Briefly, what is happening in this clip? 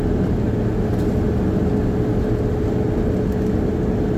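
Steady engine and tyre road noise heard from inside the cabin of a car driving at a constant speed, with a faint steady drone running through it.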